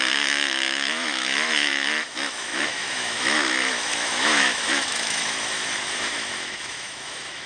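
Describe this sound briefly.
Dirt bike engine ridden hard, its pitch rising and falling with throttle and gear changes, over wind rush on the bike-mounted camera's microphone.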